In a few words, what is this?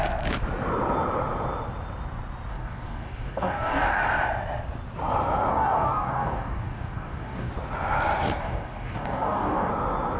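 breathing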